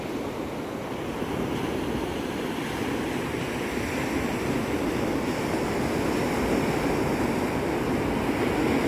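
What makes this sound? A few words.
ocean surf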